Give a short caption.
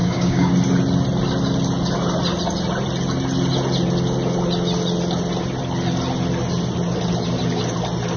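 Steady low hum of a swimming pool's filter pump running.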